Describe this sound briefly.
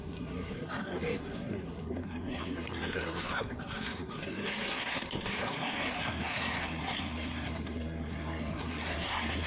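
A person biting into and chewing a chicken sandwich: faint soft crunching and mouth sounds with scattered small clicks, over a low steady hum.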